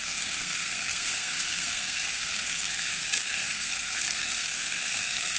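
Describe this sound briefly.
Mapo tofu sauce simmering in a hot sandwich pan over a lit gas burner.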